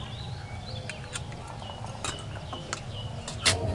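Small birds chirping in the background over a steady low wind rumble, with scattered light knocks as wet potato pieces are lifted from water and dropped into a steel bowl.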